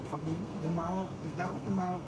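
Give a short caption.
Heavy, gusty wind buffeting a phone microphone while moving fast along a road.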